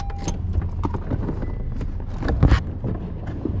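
Clicks and knocks of someone moving about inside a parked car and opening the driver's door, with a louder knock a little under three seconds in. A short beep sounds at the start, over a steady low hum.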